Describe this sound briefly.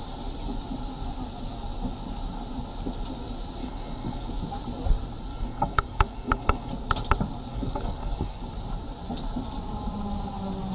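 1934 Nesa 929 tram running along the track: a steady hum and rumble of motor and wheels on the rails.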